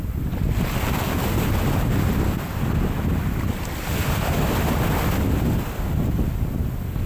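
Small sea waves breaking and washing in over the shallows, surging twice, the louder wash about four to five seconds in, with wind rumbling on the microphone.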